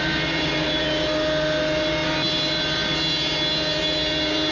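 CNC router's spindle running steadily as the bit cuts slat profiles into plywood, a constant whine with dust extraction drawing through the shoe.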